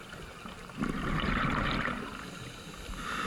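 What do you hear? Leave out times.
Scuba regulator breathing underwater.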